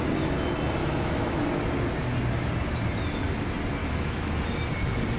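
Steady road traffic rumble, with a few faint high chirps now and then.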